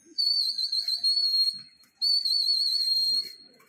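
Two long trilling whistle blasts with a short break between them, a pigeon flyer's whistle signalling his flock in the air.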